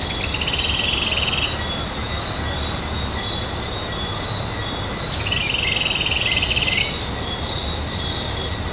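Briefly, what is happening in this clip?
Rainforest ambience: a waterfall's steady rush under a constant insect drone.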